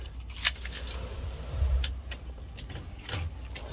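A few light clicks and clinks of a key ring being handled, over a low steady hum.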